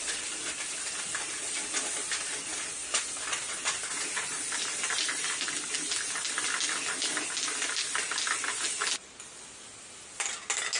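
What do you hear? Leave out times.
Aerosol spray-paint can hissing in long sprays, cutting out briefly a few times, with a sharp click just before the last pause.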